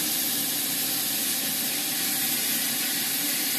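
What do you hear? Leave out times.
Belt grinder running steadily, its motor and belt making a constant hum and hiss. A few times a thin steel rod is pressed to the belt, adding a brighter grinding hiss.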